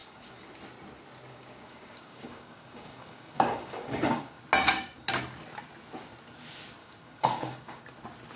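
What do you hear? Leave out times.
Dough balls deep-frying in hot oil with a faint, steady sizzle.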